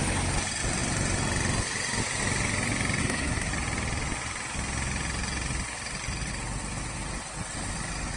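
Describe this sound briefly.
Heavy diesel truck engine labouring at low revs on a steep climb under load, its revs sagging as the truck loses the hill.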